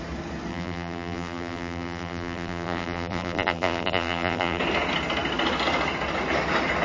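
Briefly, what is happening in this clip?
City background noise at night: a steady low hum.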